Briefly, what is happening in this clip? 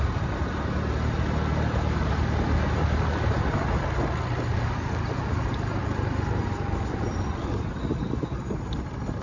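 Chinese 150cc motor scooter engine running during a ride, with wind rushing over the microphone.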